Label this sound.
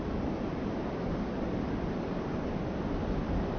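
wind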